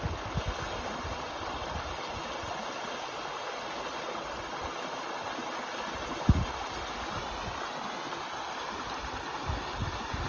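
Mountain stream running over rocks, a steady rush of water, with a single short low thump a little past the middle.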